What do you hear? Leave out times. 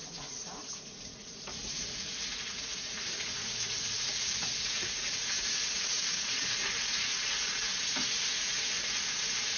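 A kitchen tap running in spells as cubed squash is rinsed in a plastic colander, with a few knocks.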